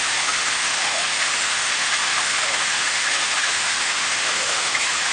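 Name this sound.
water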